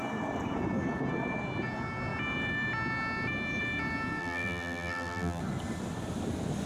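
French police two-tone sirens on a passing escort, alternating between a high and a low note about every half second over steady traffic noise. The sirens cut off about five and a half seconds in, leaving the noise of passing vehicles.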